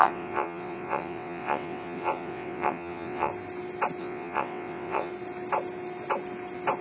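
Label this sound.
pocket watch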